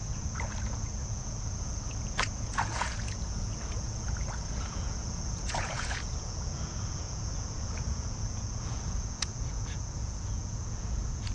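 Creek water sloshing while a hooked smallmouth bass is played on the line, with several short splashes from the fish at the surface; the longest comes about five and a half seconds in. Under them are a steady low rumble and a steady high-pitched hiss.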